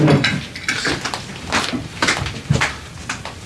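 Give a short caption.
Knife and fork clinking and scraping on plates and glasses at a dinner table, in irregular small clicks and knocks.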